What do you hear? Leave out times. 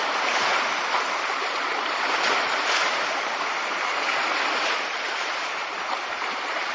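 Small lake waves lapping at the shore.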